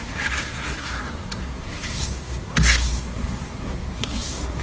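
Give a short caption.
A sheet of origami paper being handled and folded on a wooden table: intermittent crinkling, creasing and sliding of the paper.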